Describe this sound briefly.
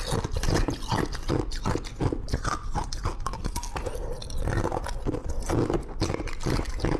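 Thin ice being bitten and chewed: a rapid run of sharp cracks and crunches as the thin sheets snap between the teeth.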